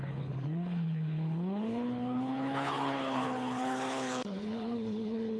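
Racing UTV engine accelerating, its note climbing in pitch and holding high with a rush of noise as it comes closest. About two-thirds through, the note drops suddenly and then runs steady.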